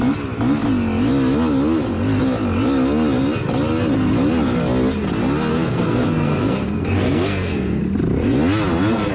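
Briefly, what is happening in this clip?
Off-road trail motorcycle engine running hard, its pitch rising and falling again and again as the throttle is opened and closed.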